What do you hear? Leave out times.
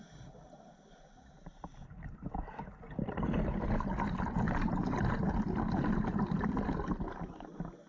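Scuba diver's open-circuit breathing heard underwater: a thin regulator hiss on each inhale.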